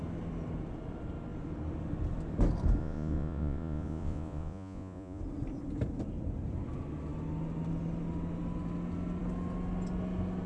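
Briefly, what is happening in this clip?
Car engine and road noise heard from inside the cabin while driving a winding mountain road, the engine note rising and easing off in long stretches.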